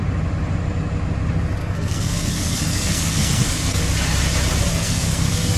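Wood chips pouring from a telehandler bucket into a steel trailer, a steady hiss that begins about two seconds in. Underneath is the low, steady hum of a diesel engine running.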